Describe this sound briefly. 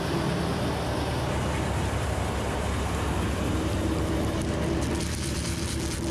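Tractor-powered threshing machine running steadily as it threshes mustard, with the engine's steady hum underneath.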